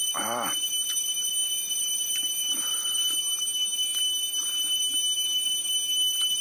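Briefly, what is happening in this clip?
Steady high-pitched drone of insects, with faint chewing and mouth sounds from eating by hand.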